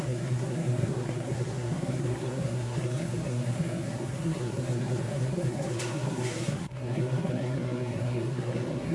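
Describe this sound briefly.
A steady low machine hum and rumble, with a light hiss above it.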